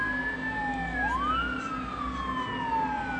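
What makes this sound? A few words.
siren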